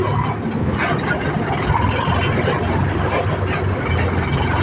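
Sonalika 745 tractor's diesel engine running steadily as the tractor drives along, heard from on board beside the driver.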